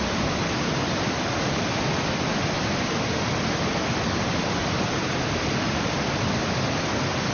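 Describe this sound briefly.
Steady rushing water, an even hiss with no pauses.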